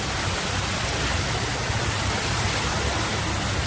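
Cars driving through a flooded street, their tyres throwing up sprays of water, over a steady hiss of rain and running water.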